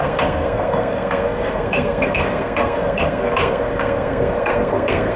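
Irregular small clicks and ticks from a thread tap cutting into a brass pin as it is wound in by hand through the chuck of a Proxxon mini pillar drill. A faint steady hum stops near the end.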